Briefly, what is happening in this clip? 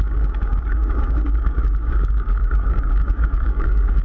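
Mountain bike riding fast down a loose, rocky dirt trail: heavy, continuous wind rumble on the microphone over tyre noise on gravel, with scattered clicks and rattles from the bike.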